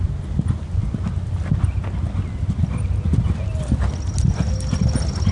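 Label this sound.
horse hooves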